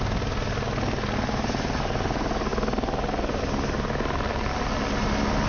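Helicopter flying overhead: a steady, fast rotor beat over the engine's drone, holding even throughout.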